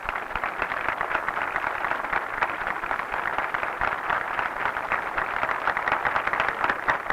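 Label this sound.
applause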